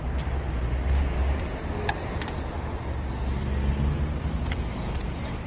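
Low steady rumble of distant road traffic, swelling slightly twice, with a few faint clicks.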